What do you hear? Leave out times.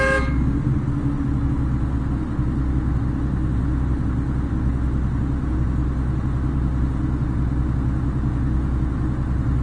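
Steady low rumble of heavy construction machinery engines running.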